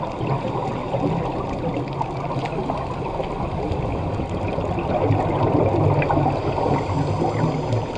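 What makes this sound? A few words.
scuba bubbles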